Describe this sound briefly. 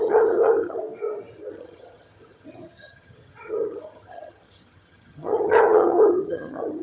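Dogs in a shelter kennel barking over and over in bursts, with short lulls between volleys, the barks ringing off hard block walls.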